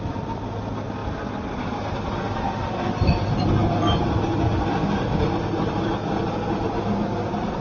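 Outdoor ambience dominated by a steady low engine hum, with faint voices of people talking in the background.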